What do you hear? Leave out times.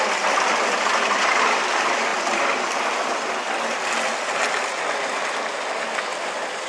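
A train passing on the nearby railway.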